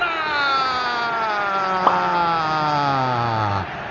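A football TV commentator holding one long drawn-out shout for nearly four seconds, its pitch slowly falling, over stadium crowd noise, with a single sharp knock about two seconds in.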